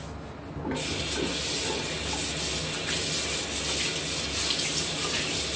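Bathroom washbasin tap turned on about half a second in, then water running steadily into the sink while hands work under the stream.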